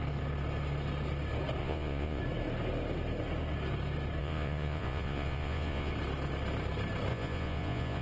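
Massey Ferguson 590 tractor's four-cylinder diesel engine running steadily while driving, heard from the cab. Its note shifts slightly a couple of times.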